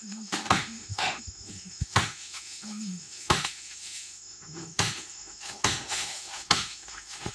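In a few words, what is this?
machete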